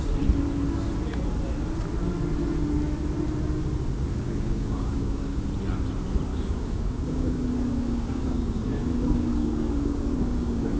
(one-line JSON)
{"title": "Scarborough, UK - motorcycle road racing 2017 ... 1000cc ...", "date": "2017-04-22 10:15:00", "description": "1000cc practice ... even numbers ... Bob Smith Spring Cup ... Olivers Mount ... Scarborough ... open lavalier mics clipped to sandwich box ...", "latitude": "54.27", "longitude": "-0.41", "altitude": "147", "timezone": "Europe/London"}